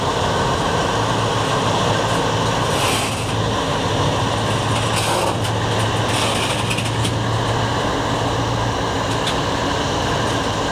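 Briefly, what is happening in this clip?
Freight train of container flatcars rolling past at close range, steel wheels running over the rails, with the low steady hum of its diesel locomotives.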